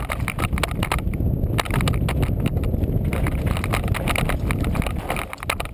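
Mountain bike clattering down a rocky dirt singletrack: tyres crunching over loose gravel and stones, with rapid rattles and knocks from the bike as it is jolted over bumps, over a steady low rumble.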